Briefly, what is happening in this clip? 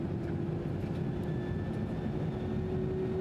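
Airliner cabin noise while taxiing: the jet engines hum over a steady rush of air, with one tone slowly creeping up in pitch.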